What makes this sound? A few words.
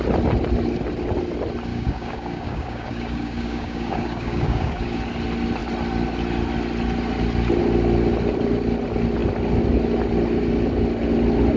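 outboard motor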